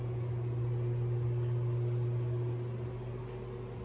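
Steady low hum of a bathroom exhaust fan running.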